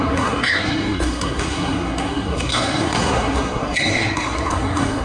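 Badminton rackets striking a shuttlecock in a rally: a series of sharp pings off the strings, each ringing briefly on a high tone, the loudest about half a second in and about three and a half seconds in. A steady low hum runs beneath.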